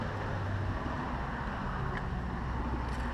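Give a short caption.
Steady rushing noise with a low rumble, and a few faint splashes from a hooked peacock bass thrashing at the water's surface.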